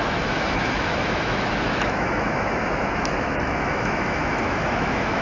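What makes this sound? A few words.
diesel locomotive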